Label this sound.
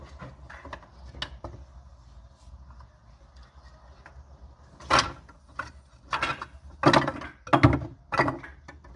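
firewood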